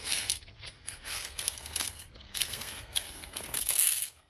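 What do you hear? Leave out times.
Bundle of aluminium tent pegs clinking and jangling against each other as they are slid out of their stuff sack.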